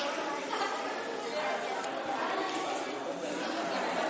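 Overlapping, indistinct chatter of several voices, with no single voice standing out.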